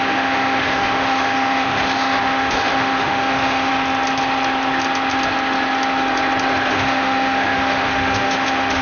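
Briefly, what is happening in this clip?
Ride-on mini train running on its track.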